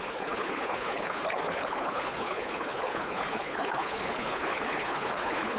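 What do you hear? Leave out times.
River current rushing past rocks close by.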